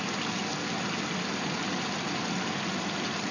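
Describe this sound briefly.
Spiced tomato masala gravy sizzling in a pan, a loud hiss.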